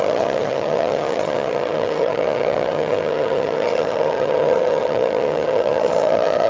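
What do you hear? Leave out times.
Taipei Metro C381 train, with its traction software modified, running between underground stations, heard from inside the car: a steady rumble and rush of wheels on rail.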